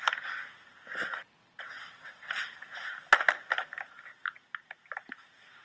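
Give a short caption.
Choppy audio from dodgeball footage being played and skimmed in a video editor.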